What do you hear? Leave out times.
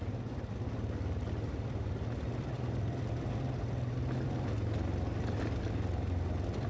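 ATV engine running steadily while riding, its low note rising and dipping slightly with the throttle.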